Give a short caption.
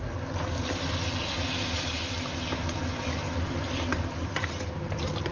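Raw mutton pieces sizzling in hot masala and oil in a pressure cooker while being stirred with a metal slotted spatula.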